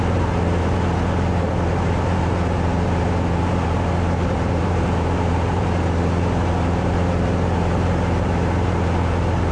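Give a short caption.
Cessna 172's piston engine and propeller running in a steady, unchanging drone.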